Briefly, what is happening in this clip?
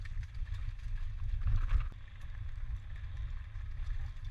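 Mountain bike ridden fast down a rough dirt trail, heard from a helmet camera: a heavy low rumble of wind buffeting the microphone, with the chatter, clicks and knocks of the tyres and bike over rocks and roots.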